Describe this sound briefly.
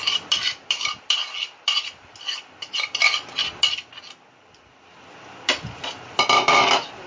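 Quick clinks and scrapes against a plate as thick masala is scraped off it into an aluminium pressure cooker. Each clink rings briefly.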